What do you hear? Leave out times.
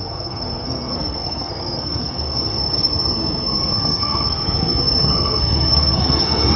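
Class 150 Sprinter diesel multiple unit approaching and running in alongside the platform, growing steadily louder as it nears.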